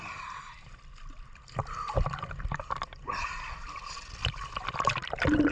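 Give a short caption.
Water splashing and trickling, with scattered knocks and clatters.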